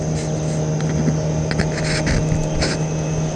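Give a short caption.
Handling noise from a small sunfish and its lure held close to the camera: a few sharp clicks and knocks.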